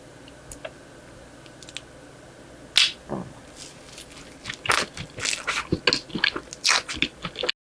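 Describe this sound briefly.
Close-miked biting and chewing of crunchy candy.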